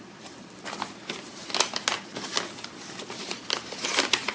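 Paper rustling and crinkling as a small white card and paper envelope are handled and folded, with scattered light clicks.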